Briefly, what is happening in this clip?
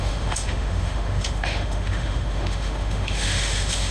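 Close-up mouth sounds of eating: wet chewing and lip-smacking clicks scattered throughout.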